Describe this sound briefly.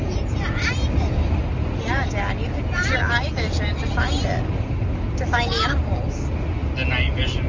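Steady road and engine rumble inside the cabin of a moving 12-passenger Chevy Express 3500 van, with children's voices chattering now and then over it.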